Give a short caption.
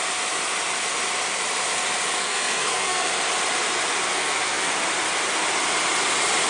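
Steady motor-vehicle engine hum under a broad hiss.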